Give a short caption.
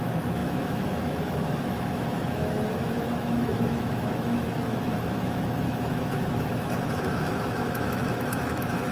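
Hot engine oil draining in a steady stream from the sump's drain-plug hole into a catch pan, under a steady low mechanical hum.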